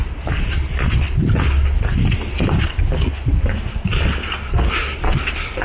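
Footsteps on a cobblestone street at walking pace, a sharp knock roughly every half second over a low steady rumble.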